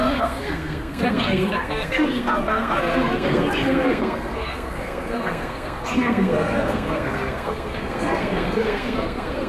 walking around the Yuyuan Garden, The famous tourist attractions, Very large number of tourists, Binaural recording, Zoom H6+ Soundman OKM II